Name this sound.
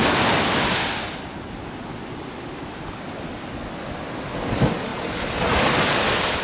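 blowhole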